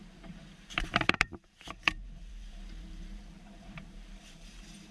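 Twin Honda four-stroke outboard motors running at low speed, a steady low hum. About a second in comes a quick run of loud, sharp knocks and clatter.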